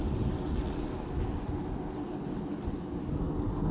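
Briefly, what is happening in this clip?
Wind buffeting the microphone over water washing against the rocks, with a faint steady low hum underneath.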